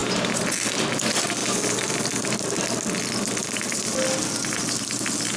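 Thick pork belly sizzling and crackling on a hot charcoal grill plate, its rendering fat spitting in many small rapid pops, with snips of kitchen scissors cutting through the meat.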